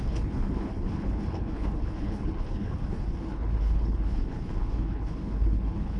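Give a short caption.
Steady low rumble of car engine and tyre noise heard from inside the cabin of a car moving at highway speed.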